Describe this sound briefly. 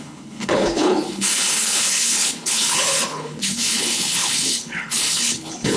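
Paint spray gun hissing in short bursts that stop and start several times, spraying paint through a paper stencil onto a wall.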